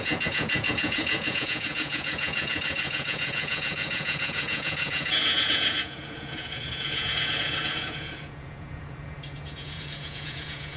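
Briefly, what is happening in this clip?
Bowl gouge roughing down an out-of-round log blank spinning at about 420 RPM on a Reeves drive wood lathe: an interrupted cut that strikes the wood in a rapid, even rhythm over the steady hum of the lathe motor.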